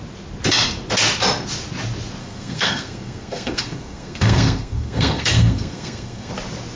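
A person moving about a small room: a door handled and footsteps on a wooden floor, heard as a series of sharp knocks and clacks, the heaviest two thuds about halfway through.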